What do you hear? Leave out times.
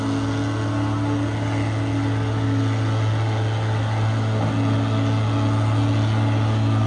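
Diesel engines of a Volvo compact excavator and a tipping dump truck running steadily, a low even hum with no distinct knocks or impacts.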